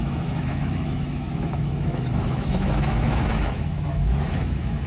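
Jeep Wrangler engine running at low speed as it crawls up a rocky ledge, a steady low drone. A louder rushing noise swells about three seconds in and fades a second or so later.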